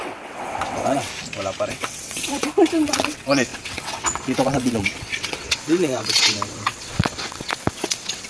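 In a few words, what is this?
handgun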